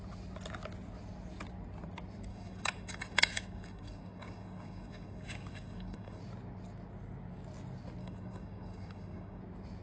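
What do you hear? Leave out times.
Hands handling a phone charger's cardboard box, paper leaflet and plastic tray: light rustling and scattered small clicks.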